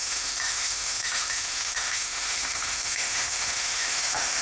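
Sliced onions sizzling steadily in hot oil in a frying pan, with a few short clicks and taps as tomato pieces are tipped in from a bowl with a spoon.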